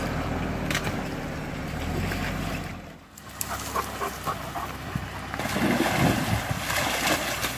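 A car engine running low and steady for about three seconds, then a shallow stream flowing, with splashes as a dog wades through the water and a man steps across the stones.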